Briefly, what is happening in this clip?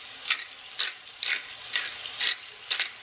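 Black pepper grinder being twisted by hand.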